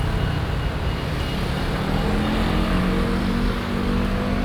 Nanzhu Rd., Luzhu Dist. - Traditional market blocks
Walking in the traditional market, traffic sound, Traditional market blocks